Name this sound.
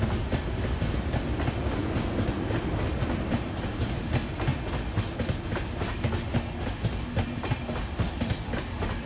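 train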